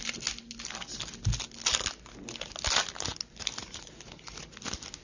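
Foil wrapper of a Panini football trading card pack crinkling and tearing as it is pulled open by hand: irregular crackles, with louder rips about one and a half and two and a half seconds in.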